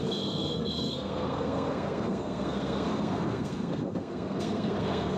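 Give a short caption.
Auto-rickshaw engine running while it drives along a rough street, with steady road and traffic noise.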